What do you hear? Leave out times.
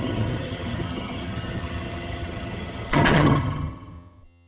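BMW S1000RR engine running at low, steady revs.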